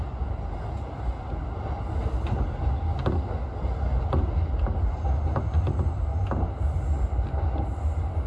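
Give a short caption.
E231-series electric commuter train heard from inside the driver's cab as it pulls away and gathers speed: a steady low rumble of the running gear that grows louder over the stretch, with a few sharp rail clicks.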